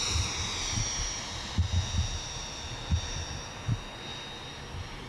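Twin 70 mm twelve-blade electric ducted fans of an RC model airliner whining at climb power. The high whine sinks slightly in pitch and fades as the plane climbs away. A few short low thumps come through about one and a half to three and a half seconds in.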